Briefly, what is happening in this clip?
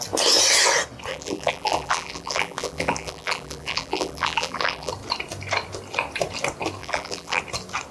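A person chewing and biting braised pork and kimchi close to the microphone, with many wet smacks and clicks.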